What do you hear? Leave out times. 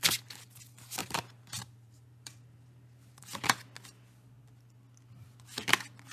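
Tarot cards being shuffled and dealt.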